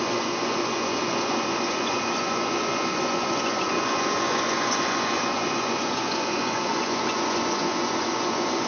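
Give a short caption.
Aquarium filter running: a steady hum with water trickling and splashing from its outflow.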